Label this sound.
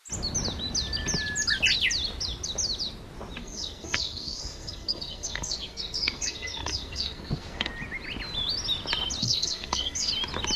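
bird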